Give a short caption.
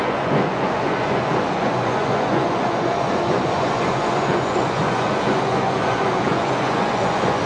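A column of tracked armoured vehicles driving past, a steady, continuous din of engines and clattering tracks.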